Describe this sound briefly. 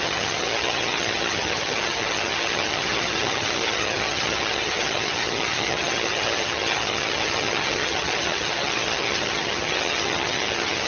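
Heavy rain falling steadily, an even hiss that does not change.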